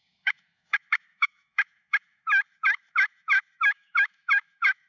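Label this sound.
turkey call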